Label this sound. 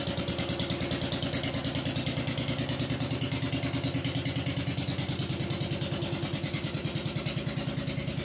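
tractor engine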